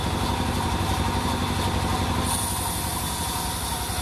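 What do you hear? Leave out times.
Large sawmill band saw running steadily with its blade cutting lengthwise through a log.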